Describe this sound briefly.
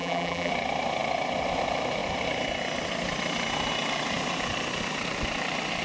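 Electric T-Rex 500 RC helicopter with a four-blade main rotor, driven by a Scorpion brushless motor on a 6S battery, spooling up on the ground.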